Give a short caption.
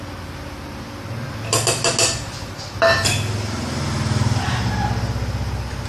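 Wooden spoon stirring thick brownie batter in a stainless steel bowl, scraping around the metal.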